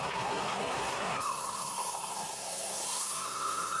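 A siren wailing: one tone sliding slowly down and then back up, over a low street hum that drops away about one and a half seconds in.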